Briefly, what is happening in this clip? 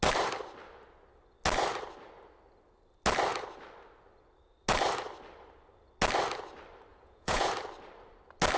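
FN 509 CC Edge 9mm pistol with its compensator, firing about a dozen single shots of 125-grain TPJ ammunition in slow, deliberate fire.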